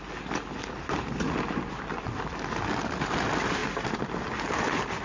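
Puppies scrabbling about in a nylon fabric play tunnel: rustling and crinkling fabric with scattered small clicks, growing louder after about a second.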